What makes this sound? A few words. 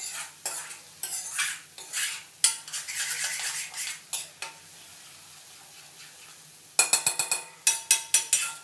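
frying food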